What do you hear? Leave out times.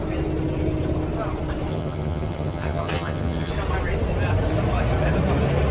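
Scania L94UB city bus heard from inside the saloon, its Scania DC9 engine and ZF Ecomat automatic gearbox giving a steady low rumble.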